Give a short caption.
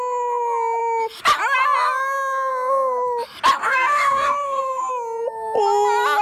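Schipperke howling: long howls that sag slowly in pitch.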